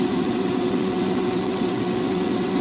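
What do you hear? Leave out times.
Dremel rotary tool with a diamond bit running at a steady high speed, a constant whine, while it grinds out the pupil hole of a small wooden fish-eye base.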